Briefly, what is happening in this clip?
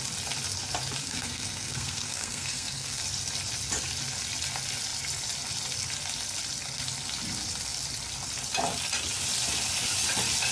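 Onion pieces and garlic sizzling in a ghee-and-oil tempering of mustard seeds, cumin and red chillies in a small aluminium pressure cooker.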